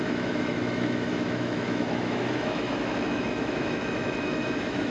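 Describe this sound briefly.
A 200-litre vacuum homogenizer emulsifier mixer running with water in the vessel, with its homogenizer switched on: a steady machine drone with several held tones that does not change.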